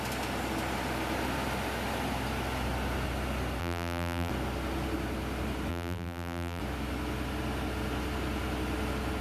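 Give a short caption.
Diesel engine and hydraulics of a Vactor 2100 combination sewer truck running steadily as the debris tank is tilted up to dump.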